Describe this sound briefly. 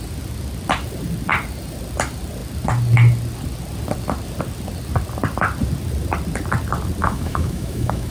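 Rainbow silicone pop-it fidget toy, its bubbles pressed one after another: a run of faint, irregular little pops.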